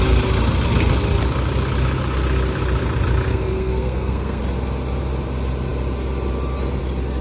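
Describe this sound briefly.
Diesel tractor engines running with a steady low throb, one of them hauling a loaded trolley through mud.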